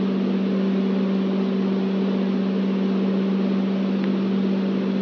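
Steady electrical hum with an even hiss behind it.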